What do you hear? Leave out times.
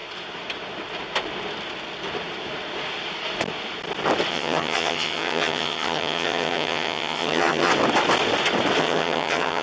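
Heavy rain and wind lashing a car in a tornadic thunderstorm, heard from inside the car, with a dense patter of sharp hits on the windows and body.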